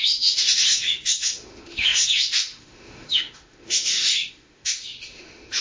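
Young budgerigars chattering in quick bursts of high chirps: a long run through the first second, then shorter bursts about once a second.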